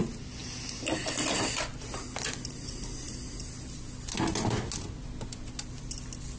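Scattered small clicks and taps of small parts and tools being handled on a workbench, with a louder clatter about four seconds in.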